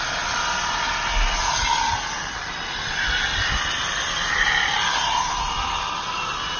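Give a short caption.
Electric shearing handpiece running with a steady whir as it cuts through alpaca fleece, with a few short low rumbles.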